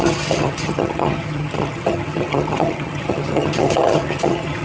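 A hand pressing and working a wet chicken drumstick into a glass bowl of dry seasoned flour, making soft, irregular patting and rustling sounds. This is the press-on coating step that builds the crumbly crust for fried chicken.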